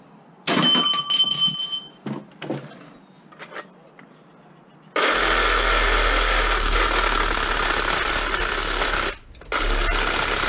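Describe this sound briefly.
Cordless reciprocating saw cutting through scrap copper pipe next to a brass fitting.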